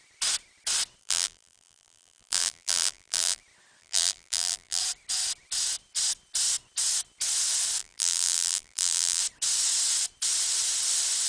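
Compressed air from an air hose hissing into the inlet of a Paul Garnier spinning-top attitude indicator to spin up its gyro rotor. The air comes in short puffs, about three or four a second, with a brief pause near the start. The puffs lengthen into longer blasts and then a steady blast near the end.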